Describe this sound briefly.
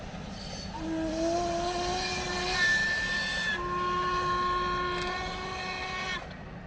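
Steam train passing, its rumble growing steadily louder.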